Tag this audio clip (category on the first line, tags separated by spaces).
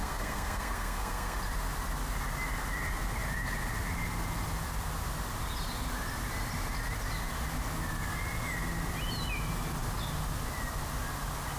Soundscapes > Nature
meadow soundscape alice-holt-forest natural-soundscape raspberry-pi nature field-recording phenological-recording